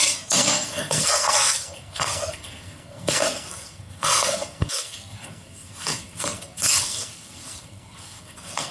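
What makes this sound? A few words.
spatula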